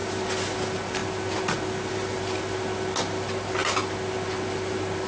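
Steady low electrical hum in a quiet room, with soft rubbing from a cloth wiping a whiteboard and a few sharp clicks as a marker is handled, the last a double click about four seconds in.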